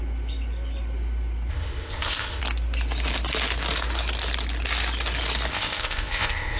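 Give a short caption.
Crinkling and tearing of a plastic snack wrapper mixed with key clicks on a Royal Kludge mechanical keyboard.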